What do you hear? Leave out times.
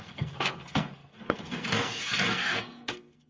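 Metal knocks and clanks of a small box-shaped tent wood stove being set up, its fold-out legs and door handled and set down on a mat.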